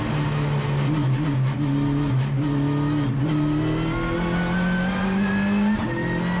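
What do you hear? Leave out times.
Opel Astra TCR race car's turbocharged four-cylinder engine, heard from inside the cockpit, running hard on track.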